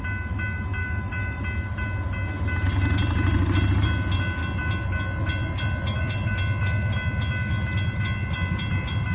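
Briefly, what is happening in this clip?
Railroad grade-crossing warning bell ringing with a steady, multi-tone ring over the low rumble of a freight train's cars rolling away.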